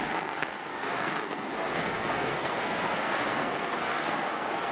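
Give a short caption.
EA-18G Growler taking off in full afterburner: its twin jet engines make a loud, steady rushing roar through the takeoff roll and climb-out.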